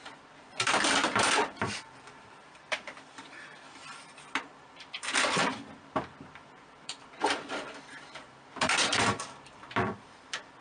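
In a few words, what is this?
cat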